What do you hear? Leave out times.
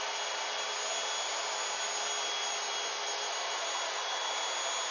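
A small electric motor runs steadily with a whirring hiss and a thin high whine, unchanging throughout.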